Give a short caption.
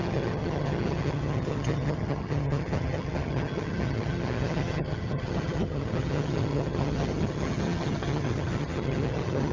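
Autorack freight cars rolling past close by: a steady, loud rumble and clatter of steel wheels on the rails.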